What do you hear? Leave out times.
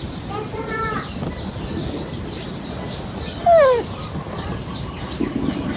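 Yard ambience: chickens clucking now and then.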